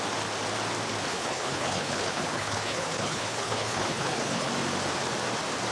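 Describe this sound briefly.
Heavy tropical rain pouring down steadily, a dense unbroken hiss of rain striking the ground.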